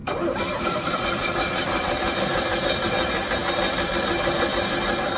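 A 1984 Cushman three-wheeler's engine catches just after the start and runs steadily for about five seconds, then quits near the end. This is a long-parked engine being run on fuel fed in from a jug.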